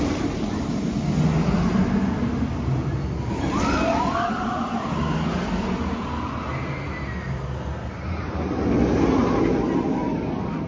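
A VelociCoaster steel launch coaster train rushing along its track with a deep, swelling rumble. Riders scream about three to four seconds in, and the train rumble swells again near nine seconds in.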